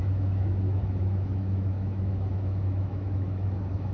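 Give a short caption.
E235 series 1000 electric train standing at the platform, its onboard equipment giving a steady low hum.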